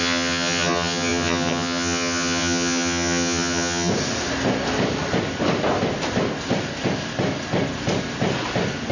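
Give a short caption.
Steady machine hum.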